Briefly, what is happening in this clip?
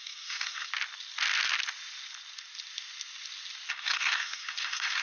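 A cloth scrubbed back and forth over the plastic of a Toyota HiAce door trim panel: a dry, scratchy rubbing in uneven strokes.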